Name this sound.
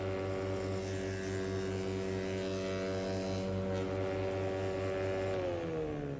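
spindle moulder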